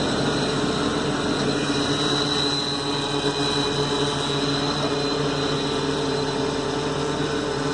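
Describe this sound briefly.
Blade Chroma quadcopter's four electric motors and propellers hovering about a foot off the ground, a steady hum with several held tones. The battery is nearly drained, at about 10.6 volts.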